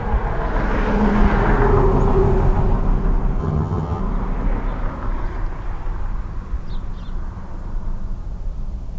Sound effects > Vehicles
Car Passing
car, driveby, road, automobile, passing, driving